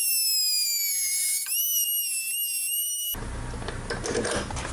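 Dremel rotary tool whining at a high pitch while grinding away plastic. Its pitch sags under the load, picks back up about a second in, then the whine stops abruptly about three seconds in. A few light clicks of parts being handled follow.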